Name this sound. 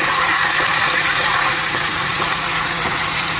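frying pan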